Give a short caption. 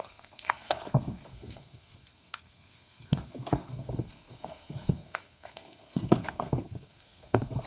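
Wet lather being squeezed and kneaded by hand around slightly soaked bar soap: squelching foam with many small crackles and clicks.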